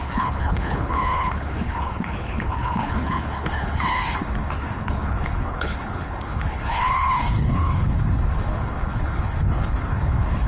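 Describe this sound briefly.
Girls' high-pitched voices chanting and cheering in a long run of short repeated calls, the way softball players cheer from the dugout. One sharp smack comes late on.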